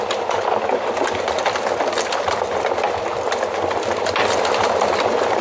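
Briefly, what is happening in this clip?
Wood fire crackling in an open fireplace: a steady hiss of burning logs with irregular sharp pops and snaps, a few noticeably louder than the rest.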